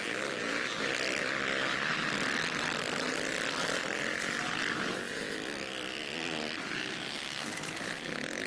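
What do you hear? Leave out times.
Several motocross bikes racing on a dirt track, their engines revving hard and rising and falling in pitch through the corners.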